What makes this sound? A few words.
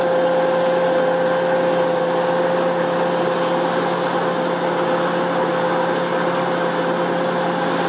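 combine harvester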